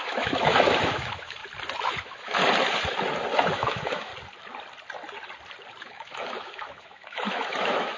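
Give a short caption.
Fish splashing and thrashing at the surface of a fish-farm cage, churning the water in loud, irregular bursts.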